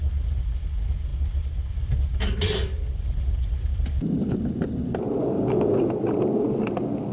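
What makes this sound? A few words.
knife chopping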